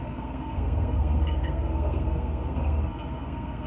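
A low, steady rumble that swells about a second in and drops back near the end, with a few faint clicks of fingers picking seafood from a glass bowl.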